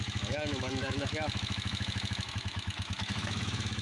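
A Rusi 150cc motorcycle's air-cooled single-cylinder four-stroke engine idling steadily with an even, rapid pulse, running again after its stiff kick starter was repaired.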